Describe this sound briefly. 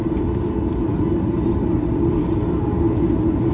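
Boeing 737 airliner cabin sound while taxiing: the jet engines at low power give a steady drone over a deep rumble of the aircraft rolling along the taxiway.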